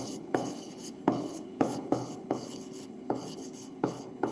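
A pen or stylus writing on an interactive display board: about ten sharp taps, each joined by short scratchy strokes, as a handwritten word goes down.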